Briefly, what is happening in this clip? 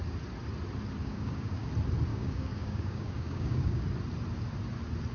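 Steady rain falling on trees and wet ground, with low thunder rumbling in several long swells.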